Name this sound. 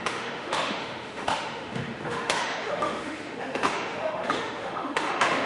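badminton racket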